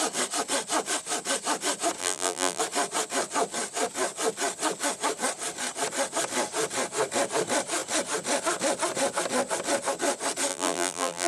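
Folding pocket saw with cross-cut teeth sawing through a dry, weathered log in fast, even push-and-pull strokes, about four a second, cutting on both strokes. The sawing stops about eleven and a half seconds in, followed by a few brief scuffs.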